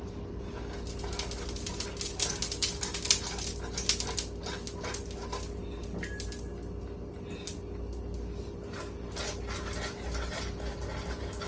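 Batter being stirred in a stainless steel mixing bowl: runs of quick light clicks and scrapes, with a pause in the middle, over a steady low hum.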